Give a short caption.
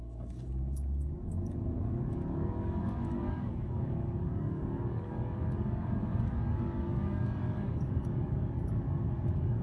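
2015 Volkswagen Passat Sport accelerating hard from a standstill to about 100 mph, heard from inside the cabin.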